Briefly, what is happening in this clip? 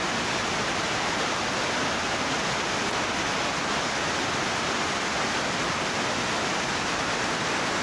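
Rushing water of a cascading mountain stream, a steady, even rush.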